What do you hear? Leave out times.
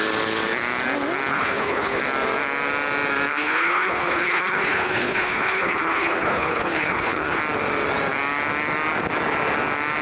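Honda CT110 postie bike's single-cylinder four-stroke engine revving up and easing off again and again as it rides through traffic.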